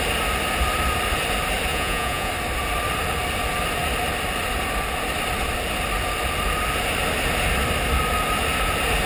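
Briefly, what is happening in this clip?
Honda XRE 300 single-cylinder motorcycle engine running at a steady cruise, heard under a constant rush of wind on the microphone, with a few brief louder swells.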